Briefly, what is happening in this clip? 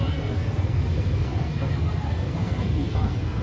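Babble of a large seated crowd on a street, over a steady low rumble of traffic.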